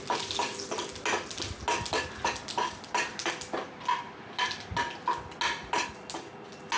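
Steel ladle stirring a tempering of chillies and curry leaves in oil in a kadai, scraping and knocking against the metal pan about three times a second, some knocks leaving a short ring.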